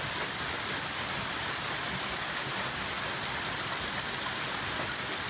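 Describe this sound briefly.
Golf-ball-sized hail coming down hard: a dense, steady roar of hailstones pelting the ground and parked cars, with many sharper single impacts cracking out through it.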